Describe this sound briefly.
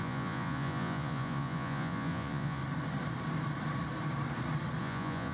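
Porto Metro light-rail tram running through a tunnel, heard from inside the cab: a steady rumble of wheels on rail with a constant whine.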